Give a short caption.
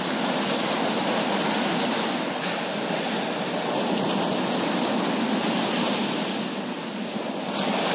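Sea surf breaking on a sandy beach: waves crash and wash up the shore, swelling and easing in about five surges.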